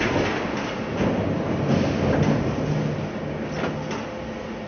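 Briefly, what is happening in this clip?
Industrial machinery running steadily.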